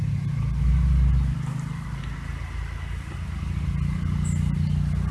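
A steady low motor hum, with a louder low rumble for under a second about half a second in.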